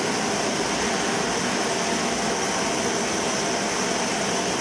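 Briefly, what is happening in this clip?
A steady, even rushing roar with no rhythm or breaks.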